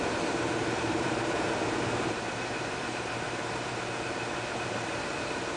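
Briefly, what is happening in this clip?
Electric desk fan running: a steady whirring hiss over a low motor hum.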